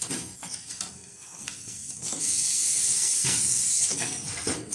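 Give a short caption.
Fully automatic cup mask machine cycling.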